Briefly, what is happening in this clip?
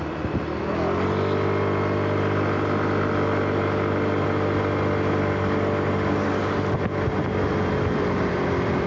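Small motorbike's engine running under way: it eases off briefly.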